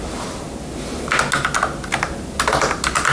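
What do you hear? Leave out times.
Typing on a computer keyboard.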